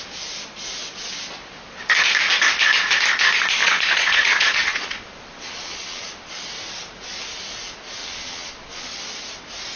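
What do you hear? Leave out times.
Aerosol can of Plasti Dip being shaken.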